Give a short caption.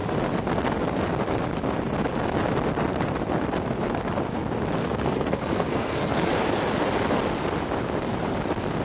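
Passenger train running on the rails, its steady rumble mixed with heavy wind buffeting a microphone held out of the carriage window, with a few sharp clicks.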